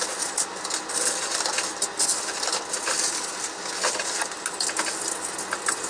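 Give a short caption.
Kitchen handling sounds: aluminium foil crinkling and light irregular clicks and taps as salmon fillets are laid on the foil and worked with a wooden spoon.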